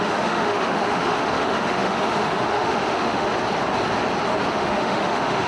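Tatra T-928-14 air-cooled 11.76-litre V8 diesel of an OT-64 SKOT armoured personnel carrier running steadily at an even speed.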